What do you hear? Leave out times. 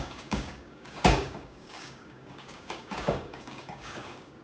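Sudden thuds and snaps from forceful tai chi movements.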